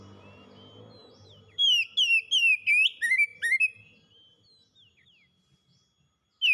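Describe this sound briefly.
Oriental magpie-robin singing.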